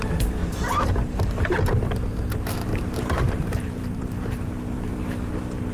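Steady low hum of a bow-mounted electric trolling motor on a bass boat, with a few short knocks about a half, one and a half and three seconds in.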